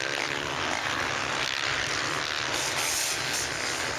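Motocross dirt bike engines running and revving hard, one engine's pitch wavering up and down about a second in.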